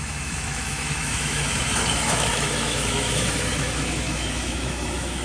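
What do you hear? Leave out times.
Heavy truck engine running as the truck drives on a dirt road.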